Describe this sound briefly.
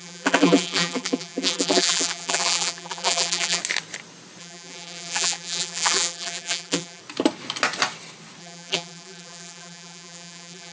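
Plastic zip bag crinkling as it is handled.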